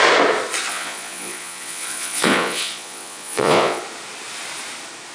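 Handset of an old desk telephone hung up on its cradle with a sharp clunk, followed by two softer knocks about two and three seconds in.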